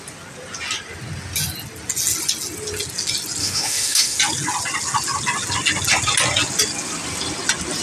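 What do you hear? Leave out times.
Parathas frying on a large flat steel griddle (tawa).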